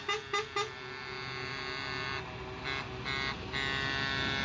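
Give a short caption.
Truck air horns blowing a chord of several steady tones.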